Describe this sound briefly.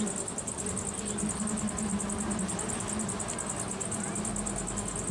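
Honeybees buzzing faintly around an open hive: a low hum that wavers in and out. A fast, even, high-pitched trill runs behind it throughout.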